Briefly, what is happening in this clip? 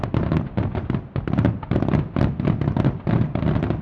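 Dense fireworks barrage: a rapid, unbroken run of overlapping bangs and crackles from many shells bursting at once.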